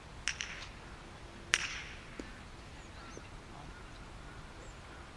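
Park golf clubs striking the ball: a sharp click about half a second in, a louder crack a little over a second later, then a faint tap.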